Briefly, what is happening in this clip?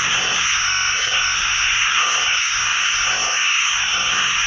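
Dense, steady night chorus of many frogs, including narrow-mouthed frogs, calling across a flooded pond.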